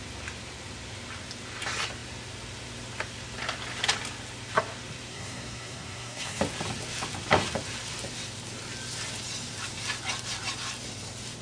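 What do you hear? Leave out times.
Onion and curry powder frying in an aluminium pot, with a spoon stirring and scraping against the pot in irregular bursts.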